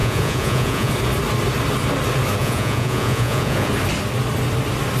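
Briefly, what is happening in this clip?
Steady low mechanical drone with a hiss over it: the constant machinery noise of a commercial kitchen.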